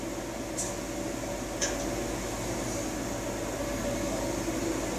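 Steady low hum of room noise, with two faint ticks about one and two seconds in.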